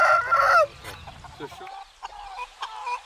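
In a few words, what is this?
rooster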